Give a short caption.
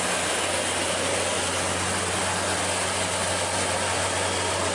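Heavy diesel truck engines running slowly and steadily on a climb, over a constant hiss of rain and tyres on a wet road.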